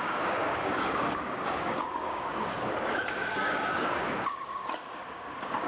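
Pickleball paddles striking the hard plastic ball, sharp pops a second or more apart, over the steady din of a busy indoor multi-court hall. The din drops briefly about four and a half seconds in.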